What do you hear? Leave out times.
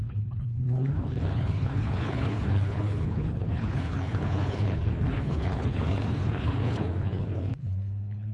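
Racing cars running on the circuit, their engines a dense, steady drone mixed with wind noise.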